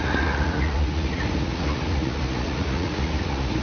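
Steady low rumble with a hum and no change.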